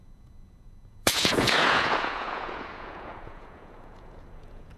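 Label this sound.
gunshot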